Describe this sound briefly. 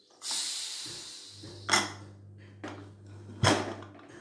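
Aluminium pressure cooker.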